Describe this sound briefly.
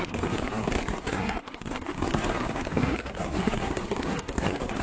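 Fireworks display firing continuously: dense crackling and rapid bangs from ground fountains and low aerial bursts.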